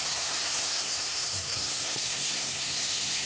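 Oil sizzling steadily in a kadai under onions and pressure-cooked mutton pieces, with two faint clicks.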